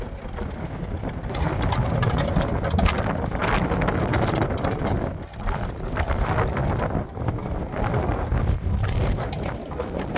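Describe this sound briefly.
Strong gusting wind buffeting the camera microphone, a heavy rumbling rush that swells and eases.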